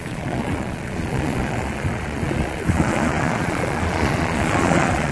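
Small sea waves lapping and washing onto the shore, one wash swelling louder about four and a half seconds in, with wind rumbling on the microphone.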